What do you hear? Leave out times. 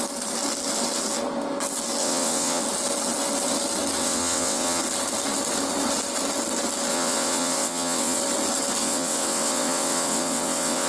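Stick-welding arc crackling and sputtering as the electrode burns at a low 70 amps.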